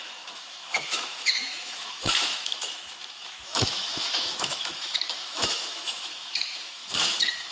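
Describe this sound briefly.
Badminton rallies: sharp racket strikes on the shuttlecock at irregular intervals, with shoes squeaking on the court mat and a steady arena hubbub underneath.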